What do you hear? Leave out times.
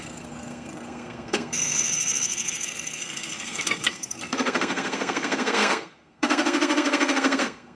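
Metal parts knocked and clinking as they are handled.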